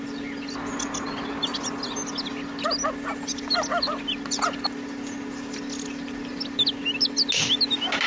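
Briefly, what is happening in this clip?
Small clicks and taps of pliers handling thin copper tubing, over a steady low hum. A bird calls a couple of times.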